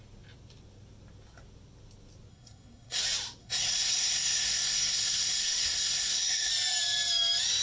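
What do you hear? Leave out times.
Small DC brush motor and gear drive of a Dyson powerhead, run straight off a 12-volt supply, whining.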